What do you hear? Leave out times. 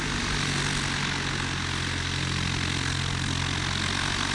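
Grumman AA-5 light single-engine propeller aircraft with its engine running steadily close by.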